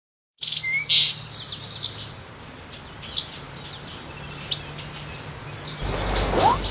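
Birds chirping and tweeting in short high calls over a faint low steady hum, starting just under half a second in after dead silence; a fuller, louder ambience with more calls comes in about five and a half seconds in.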